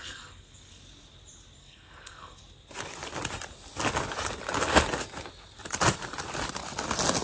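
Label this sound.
plastic bag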